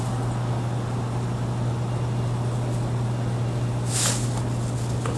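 Steady low hum under quiet handling noise from screw removal on a laptop's bottom case: two brief hissy rustles, one about four seconds in and one at the end, and a small click in between.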